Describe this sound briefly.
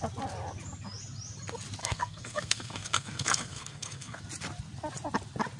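Backyard chickens and roosters clucking.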